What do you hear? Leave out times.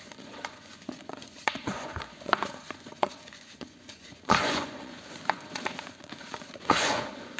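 Hands squeezing and crumbling dry cement clumps and powder: an irregular run of gritty crunches and crackles.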